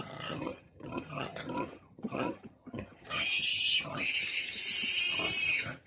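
Newborn piglet squealing in distress while it is held for its umbilical cord to be cut. About three seconds in it breaks into a loud, shrill squeal: two long cries with a brief break between them, ending shortly before the close.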